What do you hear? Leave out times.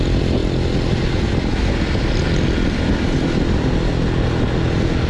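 Small motorbike engine running steadily at cruising speed, heard from aboard the moving bike, its pitch rising and falling a little with the throttle. A steady rush of wind and road noise runs under it.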